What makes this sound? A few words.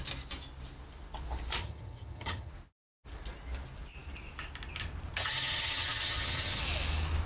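electric screwdriver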